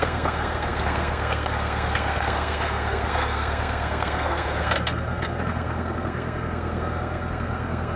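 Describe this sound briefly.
McCormick 434's 2.5-litre four-cylinder diesel engine running steadily.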